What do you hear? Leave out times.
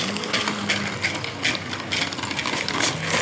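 Hoverboard go-kart driving over asphalt: small wheels and kart frame rattling and clicking on the rough surface.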